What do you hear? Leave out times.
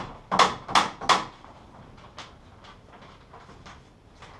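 Staple gun firing broad-backed staples through stretched horticultural polythene into a timber frame, in quick runs of three to six sharp shots with pauses between, as the sheet is fixed along the frame.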